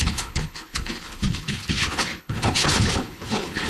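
Large styrofoam packing piece being pushed and shifted against the cardboard of a TV box: a run of irregular scrapes, rubs and light knocks.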